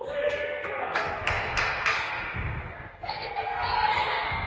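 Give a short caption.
A handball bouncing repeatedly on an indoor court floor, among players' voices.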